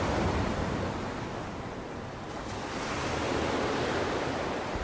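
Sea surf: small waves washing against a concrete seawall, a steady hiss that eases about halfway through and swells again.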